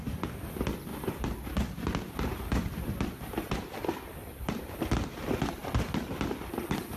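Fireworks display: aerial shells bursting in a steady, irregular run of sharp bangs, about two a second, with a quick double bang near the end.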